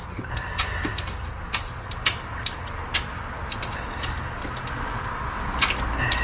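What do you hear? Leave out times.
Scattered light clicks and taps of hand work on parts in a car engine bay, over a steady low rumble, with a few short bird calls.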